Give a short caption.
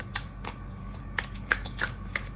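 A tarot deck being shuffled by hand: a steady run of irregular card clicks and flicks.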